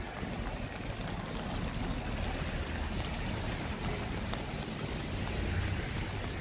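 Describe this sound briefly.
Rainy street ambience: a steady hiss of rain and wet pavement, with vehicle engines passing close.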